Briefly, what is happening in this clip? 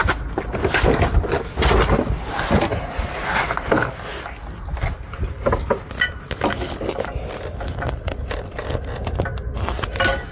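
Handling noise from a handheld phone being moved about: irregular rustling, scraping and knocking.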